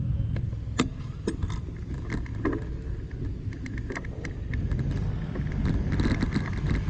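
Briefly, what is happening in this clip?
Wind buffeting the microphone and road rumble from riding along a city bike lane, with rattling clicks throughout.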